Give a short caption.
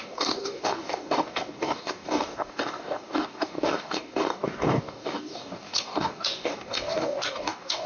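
A person chewing a mouthful of pork fry and rice with their mouth full: a quick, irregular run of wet clicks.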